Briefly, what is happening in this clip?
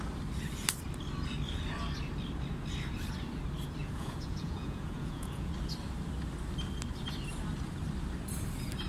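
Open-air ambience: a steady low rumble with scattered small bird chirps and a few sharp clicks.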